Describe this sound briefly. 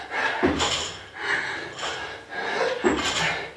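A man's heavy, laboured breathing under a loaded barbell.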